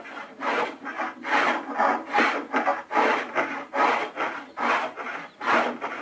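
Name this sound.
hand plane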